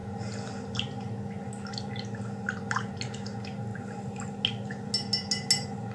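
A thin wooden stirring stick ticking and scraping against the inside of a glass measuring jug as a liquid is stirred: light scattered clicks, more of them near the end, over a faint steady hum.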